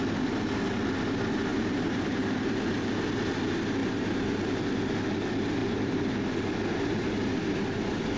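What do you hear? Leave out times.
SANY heavy road-building machine's diesel engine running under load with a steady rumble.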